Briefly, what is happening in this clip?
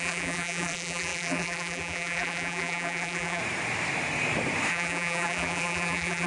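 City street traffic: a steady mix of engine and tyre noise from buses, cars and motorbikes passing, swelling as vehicles go by.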